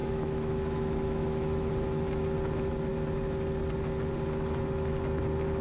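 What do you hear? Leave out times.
Evinrude 150 outboard motor running at a steady cruising speed, its engine note holding constant over a rush of wind and water.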